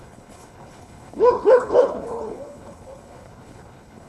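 A small dog barking three quick times, about one and a half seconds in.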